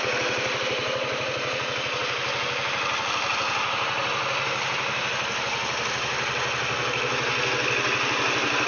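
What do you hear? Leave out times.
KAMCO power tiller's single-cylinder diesel engine running steadily as the walking tractor is driven over spread straw. Its loudness swells and eases gently a few times.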